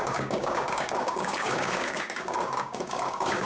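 Plastic sport-stacking cups clattering in rapid, dense clicks as they are upstacked and downstacked at speed.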